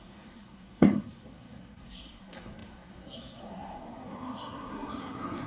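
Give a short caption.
Desktop computer being switched on.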